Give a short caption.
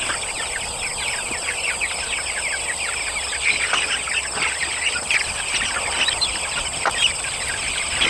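Flock of young chicks peeping continuously, many short high calls overlapping, with a few sharp clicks.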